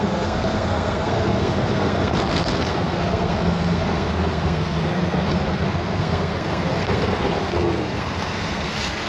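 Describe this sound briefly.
Unagi electric scooter riding along city streets: steady wind rush on the microphone and road rumble, with several sharp knocks and rattles from the scooter jolting along.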